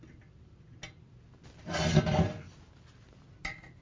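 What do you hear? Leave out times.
Needle-nose pliers and a cast aluminium fan stator clinking and scraping as the flow control ring's plastic snaps are squeezed and pushed through the vanes to release the ring. Irregular sharp clinks.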